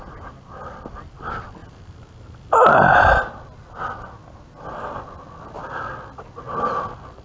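A person breathing hard close to the microphone, in short puffs about one every half second to a second, with one loud gasping breath about two and a half seconds in.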